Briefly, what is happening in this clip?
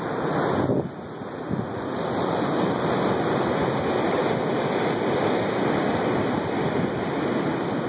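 Ocean surf: a steady rush of waves washing in.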